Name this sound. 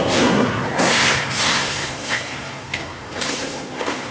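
hiss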